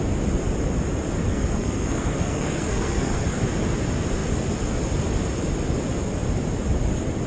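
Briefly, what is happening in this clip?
Sea surf breaking on a sandy beach, a steady rush of waves, with wind buffeting the microphone.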